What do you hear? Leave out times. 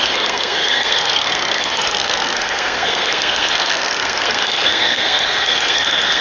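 Spinning reel cranked in spells with a thin whirring whine while a hooked fish is brought in, over a steady rush of river current and wind.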